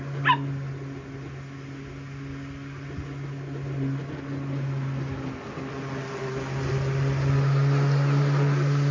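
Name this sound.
lawn mower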